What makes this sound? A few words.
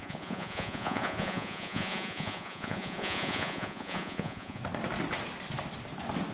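cattle hooves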